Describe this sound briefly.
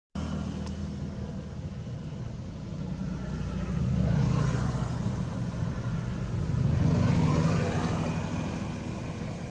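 Motor traffic: a steady engine hum.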